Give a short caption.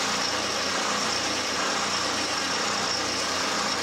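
Drill press running at slow speed, its metal-cutting hole saw boring into a clamped wooden block: a steady cutting noise with a thin, steady high whine. With the teeth overhanging the block's edge so the chips can escape, it cuts smoothly without binding.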